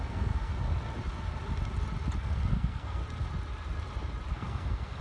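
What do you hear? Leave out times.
Electric bike hub motor whining under pedal assist.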